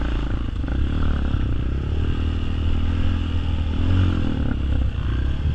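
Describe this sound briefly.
TaoTao TBR7 dirt bike's single-cylinder engine running at low speed, its note rising and falling with the throttle as the bike moves off.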